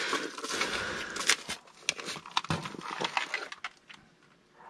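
Hands rummaging through a shelf of stored telephones and boxes: rustling, then a quick run of plastic clicks and knocks as a beige phone is pulled out. It goes quiet about a second before the end.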